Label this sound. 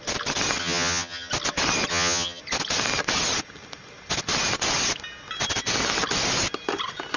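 cordless drill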